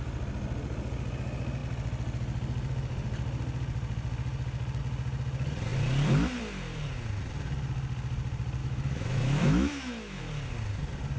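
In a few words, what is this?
motorcycle engine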